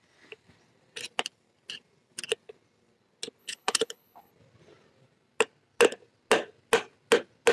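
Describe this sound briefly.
Hammer blows punching holes through the old hydraulic oil filter of a Sonalika DI 35 tractor, done to bypass the filter and test whether its clogging is why the hydraulics won't lift.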